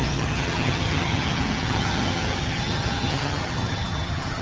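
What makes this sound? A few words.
jet airliner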